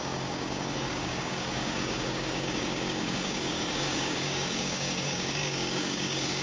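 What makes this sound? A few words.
chainsaw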